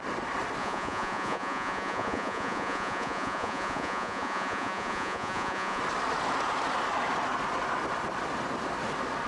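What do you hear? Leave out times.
Steady road and tyre noise heard from inside a car's cabin while it cruises at freeway speed.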